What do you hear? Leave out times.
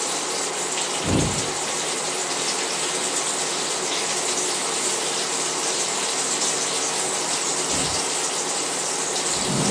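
Meatballs frying in a tablespoon of oil in a pan, a steady sizzle as their outsides sear.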